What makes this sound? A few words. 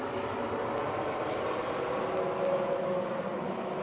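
engine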